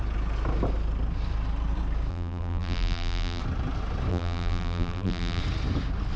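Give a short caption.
Steady low wind rumble on the microphone aboard a small boat at sea.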